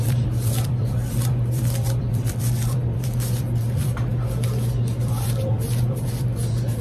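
Hands rubbing and flipping a fashion doll's fabric clothes: many quick, soft rustling and brushing sounds over a steady low hum.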